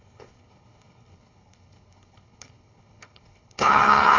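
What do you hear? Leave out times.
Desoldering gun's built-in vacuum pump buzzing in three bursts, sucking solder from a calculator key module's joints.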